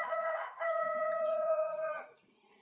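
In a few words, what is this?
rooster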